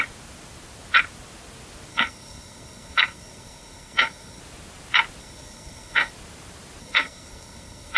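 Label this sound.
clock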